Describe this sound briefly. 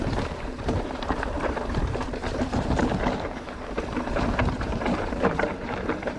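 Mountain bike descending a rocky trail: wind buffeting the microphone over a constant clatter of small knocks from the tyres and bike running over rock and loose stones.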